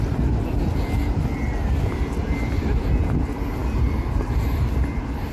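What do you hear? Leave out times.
Outdoor city street ambience dominated by a steady low rumble.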